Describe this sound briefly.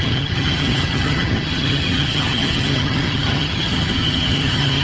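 Loud, steady industrial machinery noise from the booster compressor station: a deep continuous hum with a faint high whine over it.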